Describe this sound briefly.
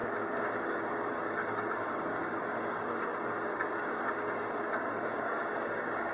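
Steady rain falling, an even hiss with occasional light ticks of drops.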